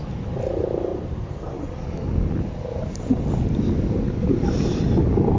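Wind rumbling on a phone's microphone, with a few faint brief knocks and rustles from the phone being carried.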